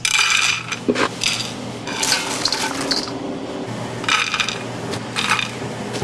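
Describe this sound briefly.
Dried red chilies and fresh green chilies being handled in a stainless steel bowl and on a ceramic plate: crisp rustling and clinks of the plate and bowl, in several short bursts, over a steady low hum.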